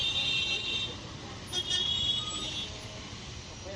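Road traffic rumbling steadily, with a vehicle horn sounding in two long high-pitched blasts: the first stops about a second in, the second starts just under two seconds in and lasts about a second.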